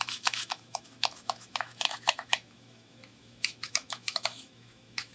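Toothbrush scrubbing a small plastic toy part in soapy water: quick, clicky bristle strokes in two bursts with a short pause between them.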